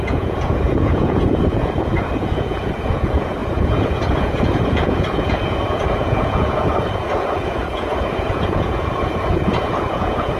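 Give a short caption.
Steady mechanical rumble with a faint high whine from a movable dam's gate machinery as the gates are lowered into the river, mixed with wind buffeting the microphone.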